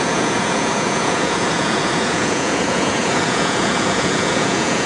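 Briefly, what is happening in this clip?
Small handheld gas torch burning with a faint, steady hiss as its flame heats the old vinyl dip-coated grips on a pair of pliers to soften them.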